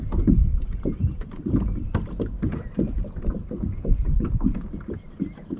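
Small waves lapping and slapping against the hull of a small boat, in irregular soft splashes and knocks.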